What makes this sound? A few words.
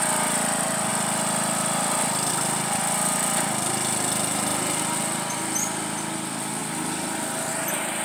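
lawn mower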